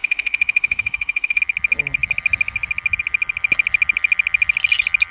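Variotec 460 tracer-gas detector beeping rapidly and steadily, about ten high beeps a second: its alarm for a strong gas reading with the probe over the leak. A few sharp clicks near the end.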